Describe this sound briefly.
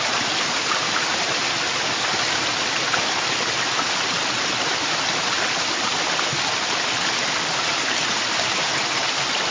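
Steady rushing and splashing of rainwater pouring over rock ledges as temporary waterfalls after a downpour.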